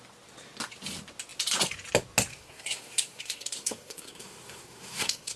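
Utility knife scraping and cutting at packing tape on a cardboard box, with irregular sharp clicks and short scratching strokes as the blade and hands work the taped seam.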